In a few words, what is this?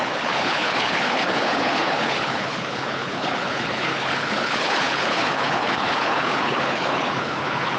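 waves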